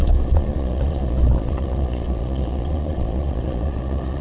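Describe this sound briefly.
Muffled underwater sound picked up through a GoPro's waterproof housing: a steady low rumble.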